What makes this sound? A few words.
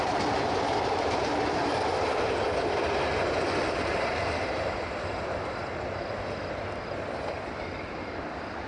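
passenger train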